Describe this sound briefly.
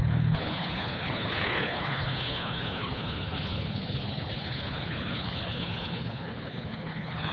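Road traffic passing close by: a steady wash of tyre and engine noise, with engine hum swelling as vehicles go past.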